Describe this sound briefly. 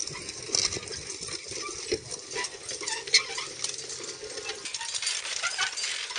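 Mule team in harness pulling a disc harrow over tilled ground: trace chains and harness hardware jingling and clinking irregularly over a steady rustle of the rig moving through the soil.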